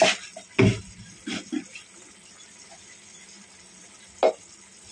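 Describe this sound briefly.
Sardine and vegetable sauce simmering in a frying pan on a gas burner, bubbles popping in irregular single pops and clicks.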